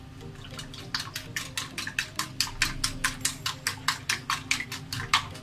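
Hand whisk beating a raw egg omelette mixture in a glass bowl, clicking against the glass about five times a second. It starts about a second in and stops shortly before the end.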